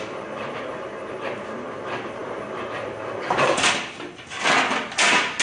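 Three-roll plate roll running with a steady rumble as a 1/16-inch steel sheet passes through it. From about three and a half seconds in, the thin sheet gives several loud, short, noisy bursts as it flexes and scrapes while curling out of the rolls.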